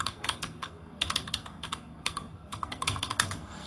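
Typing on a computer keyboard: quick bursts of keystrokes with short pauses between them.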